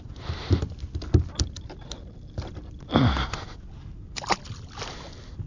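A series of irregular thumps and knocks, about five of them, with water sloshing between, from movement on a small boat.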